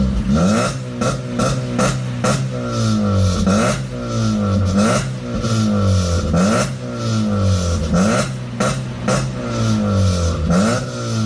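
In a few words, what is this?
car exhaust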